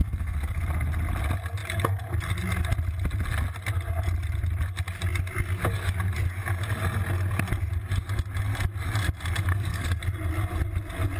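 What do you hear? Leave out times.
A mountain bike being ridden, heard through a camera mounted on its handlebars: a steady low rumble from riding runs throughout, with a few sharp knocks and rattles from the bike.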